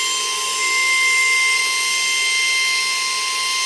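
CNC router spindle running with its bit cutting into a wooden door panel: a steady high-pitched whine of several held tones over a hiss, holding level throughout.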